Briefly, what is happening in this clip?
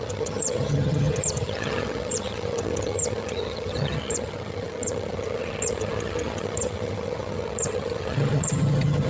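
Outdoor ambience.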